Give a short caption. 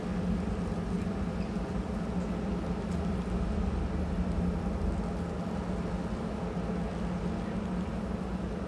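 Codecasa 51 motor yacht's diesel engines running steadily at low revs while it manoeuvres, a constant low hum over a rumble, with the churn of propeller wash at the stern.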